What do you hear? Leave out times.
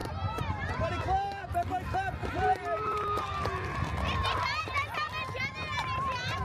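A crowd of children talking and calling out at once, many high voices overlapping, with a steady low rumble underneath.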